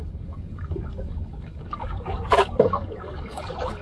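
Sea water sloshing and trickling in the gaps between concrete breakwater blocks, over a steady low rumble. Two short, louder noises come about two and a half seconds in.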